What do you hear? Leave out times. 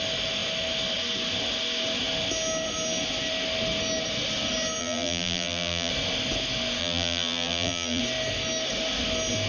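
Bosch plunge router with a bearing-guided template bit running at full speed and cutting a round recess in maple.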